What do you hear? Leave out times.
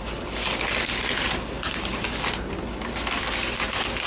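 Newspaper wrapping and shredded paper packing crinkling and rustling as a potted plant is unwrapped by hand, in a run of irregular crackles with a few sharper snaps.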